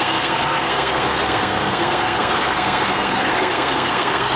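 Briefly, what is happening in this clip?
Model trains running: a steady mechanical rumble of locomotive motors and wheels on the track, with a steady low engine-like hum throughout.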